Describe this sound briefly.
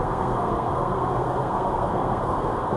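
Steady road and tyre noise with engine hum from a car cruising at motorway speed, heard from inside the cabin.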